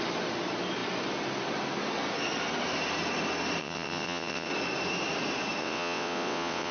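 A streetcar running past with steady running noise; about two seconds in, its wheels squeal in one high, held tone that lasts nearly four seconds and then stops.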